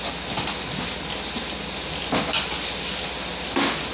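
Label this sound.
handling noise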